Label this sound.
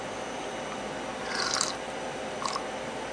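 cup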